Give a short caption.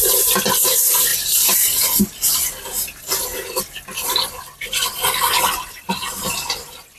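Two short clicks.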